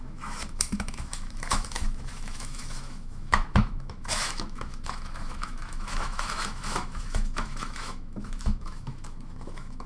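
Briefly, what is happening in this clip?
Hockey card packs being torn open, their wrappers crinkling, among irregular clicks and rustles of the cardboard retail box and cards being handled.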